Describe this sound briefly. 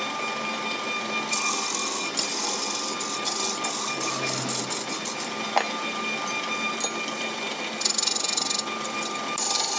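Wood lathe with a gouge cutting a large spinning blank: a rushing hiss of shavings coming off in long stretches with short breaks as the tool is moved, over a faint steady whine from the lathe.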